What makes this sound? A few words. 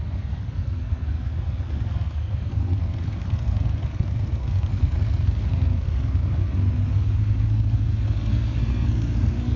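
motorcycle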